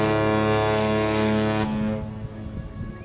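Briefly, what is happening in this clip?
Cruise ship Celebrity Solstice's horn sounding a long, loud, steady blast as the ship leaves port.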